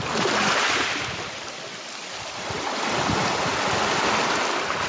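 Sea waves washing in, swelling loudly just after the start and again more broadly a few seconds later.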